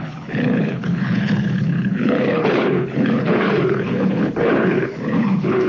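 A tiger roaring, several long roars with short breaks between them.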